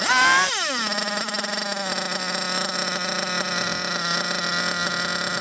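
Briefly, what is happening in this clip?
.28 nitro RC buggy engine running on the bench with its tuned pipe while its carburetor is tuned. It holds a steady high idle, broken by quick throttle blips that rise and fall in pitch.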